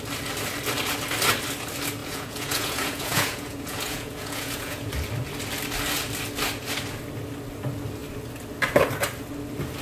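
Light rustles and knocks of dried red herring being handled in a plastic bowl, a brief louder clatter about eight and a half seconds in, over a steady low hum and the bubbling of a pot of water at a boil.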